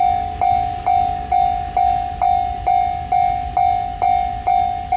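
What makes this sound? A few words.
crossing alarm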